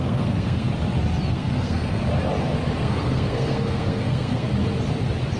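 A bird repeating a short, high, falling chirp every second or so over a steady low rumble.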